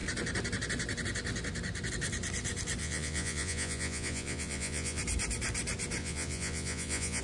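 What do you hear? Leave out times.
Rusty steel knife blade being scrubbed by hand with an abrasive to take off rust: a steady fine scratching.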